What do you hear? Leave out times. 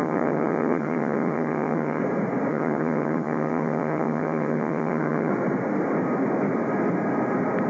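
Marching band playing, heard as a dense, steady and muffled wash of held brass tones and drums through a low-quality recording that has lost its high end.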